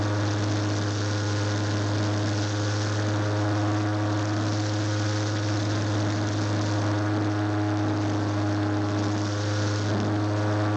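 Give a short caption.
Electric motor and propeller of a Multiplex Fun Cub RC plane running at steady throttle in flight.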